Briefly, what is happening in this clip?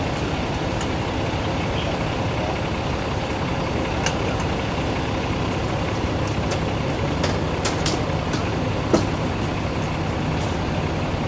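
Emergency vehicles' diesel engines idling: a steady low rumble, with a few sharp clicks and knocks over it.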